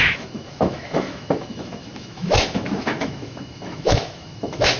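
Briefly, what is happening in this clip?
A series of about ten hard whacking blows at uneven intervals, struck in a staged beating.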